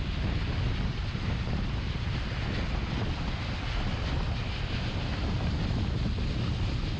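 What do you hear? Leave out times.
Steady wind buffeting the microphone of a boat under way.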